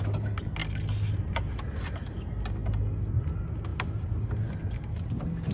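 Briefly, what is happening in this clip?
Coolant hoses being worked off the back of a thermostat housing by hand: scattered clicks, small knocks and rattles of clamps and hose fittings over a low hum.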